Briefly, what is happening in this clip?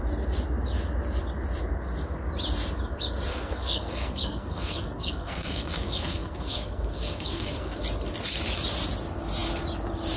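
Quick high chirps repeating all through over a low wind rumble.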